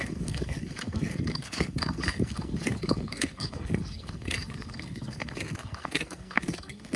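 Stones and gravel clicking and crunching irregularly over a low rumble.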